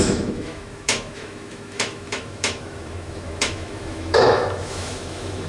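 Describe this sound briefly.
DEVE hydraulic elevator door closing.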